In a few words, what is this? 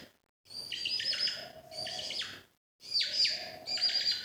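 chick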